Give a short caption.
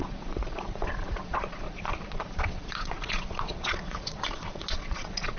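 Close-miked chewing of stir-fried pork skin in spicy sauce: a steady run of short mouth clicks and smacks as the chewy skin is bitten and chewed.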